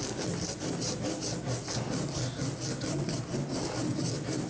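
Hand brayer rolling thick linocut printing ink out on a glass pane in quick, even back-and-forth strokes: a rhythmic tacky, hissing rubbing sound as the ink is spread into a thin layer.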